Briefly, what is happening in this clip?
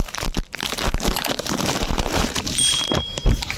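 Plastic packaging wrapper crinkling and crackling as it is handled and torn open.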